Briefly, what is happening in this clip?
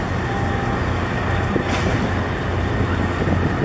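Wind buffeting the microphone over a steady low engine rumble on open harbour water.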